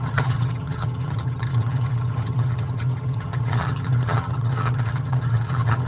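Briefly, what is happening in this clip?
Clear plastic wrapping and a plastic mailer bag crinkling and rustling as hands unwrap silicone resin molds, with a few sharp taps along the way. A steady low hum runs underneath throughout.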